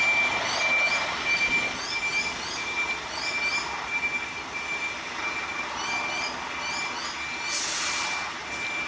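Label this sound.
reversing beeper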